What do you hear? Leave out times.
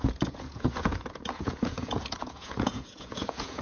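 Hand tools and other small objects clattering and knocking together as a gloved hand rummages through a cardboard box: an irregular run of clicks and clunks.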